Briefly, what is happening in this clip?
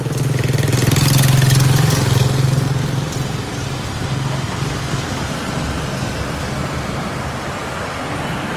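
Motor vehicle traffic.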